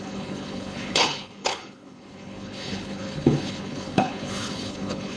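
A wooden spatula stirring a tuna and flour mixture in a glass mixing bowl, knocking against the glass four times, twice in quick succession and then twice more, over a steady background hum.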